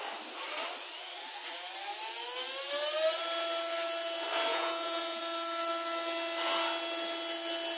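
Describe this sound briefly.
The high-speed spindles of a small four-spindle CNC mill.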